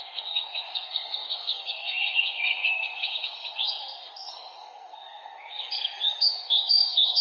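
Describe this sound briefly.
Songbirds singing in short phrases, each a quick run of repeated chirps.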